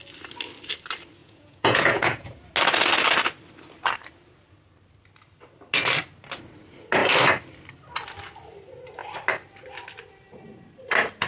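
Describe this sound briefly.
Small plastic toy kitchen pieces being handled, clicking and clattering against each other and the table in scattered sharp knocks.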